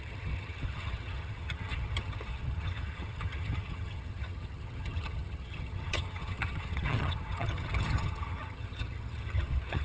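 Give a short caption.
Water washing along the hull of a small sailing dinghy under way, with wind buffeting the microphone. A few sharp knocks come through.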